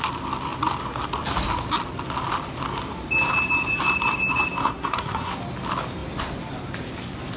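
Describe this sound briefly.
Ice cubes clicking and rattling against a plastic cup as an iced coffee is stirred with a straw.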